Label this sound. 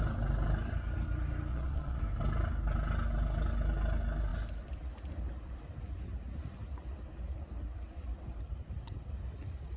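boat engine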